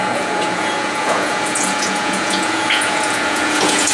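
Milk poured in a thin stream from a carton into a stainless-steel chocolate machine tank, splashing over a steady machine hum. A couple of short clicks near the end.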